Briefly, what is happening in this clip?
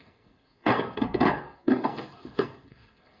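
Handling noises of food containers in and around a Makita cordless cooler/warmer box: clicks, knocks and clinks.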